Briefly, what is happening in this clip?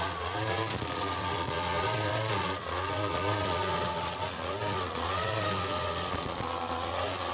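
Mitsubishi TU33 two-stroke backpack brush cutter running at high revs while cutting tall grass.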